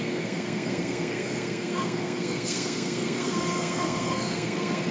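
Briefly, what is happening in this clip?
Automatic tunnel car wash machinery running: a steady wash of water spray and cloth brush strips over a car, with a constant machine hum.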